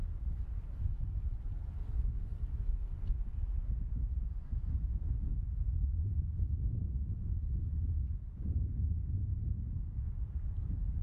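Wind buffeting the microphone: a loud, gusting low rumble that rises and falls.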